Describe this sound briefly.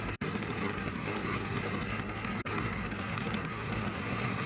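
Homelite SX135 Bandit string trimmer's small two-stroke engine idling steadily while its carburettor idle screw is turned.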